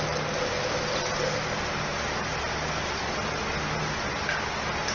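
Steady sizzling hiss of broken-wheat daliya cooking in a hot aluminium pot, with a light tap near the end.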